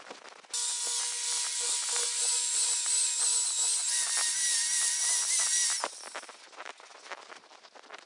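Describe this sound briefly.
Electric polisher with a foam pad running against the paint, cutting compound on a freshly color-sanded truck door.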